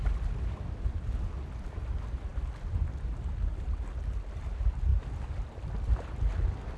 後寮漁港, Baisha Township - Windy
On the bank, Waves and tides, Windy
Zoom H6 + Rode NT4
22 October, ~12:00